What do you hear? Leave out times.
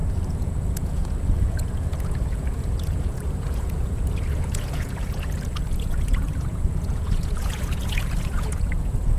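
Choppy open water lapping and splashing close to the camera, over a steady low rumble of wind on the microphone.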